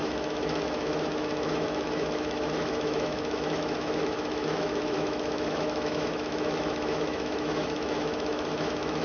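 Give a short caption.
Film projector running steadily: an even, fast mechanical chatter from the film transport over a constant hum.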